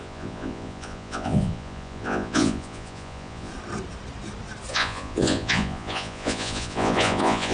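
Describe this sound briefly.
Small knocks and clicks as a turned wooden piece is handled in a lathe chuck.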